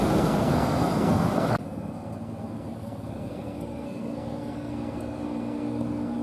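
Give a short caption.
Heavy diesel trucks passing close by.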